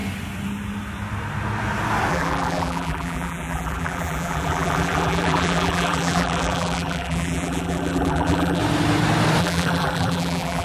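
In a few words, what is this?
fire engine convoy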